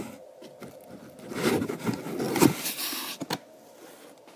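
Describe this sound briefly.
Stainless steel pipe fittings and ball valves being handled and screwed onto a wort pump's head: scattered metallic clicks, knocks and scraping against a wooden board.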